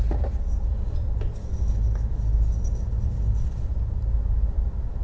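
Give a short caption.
Whittling knife cutting and scraping a small basswood block, in short clicks and scratches.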